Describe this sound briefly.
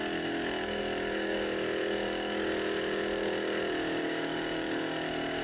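Pneumatic air chisel (air hammer) with a 3/4-inch socket on its bit, hammering rapidly and steadily on a copper ground rod to drive it into the ground.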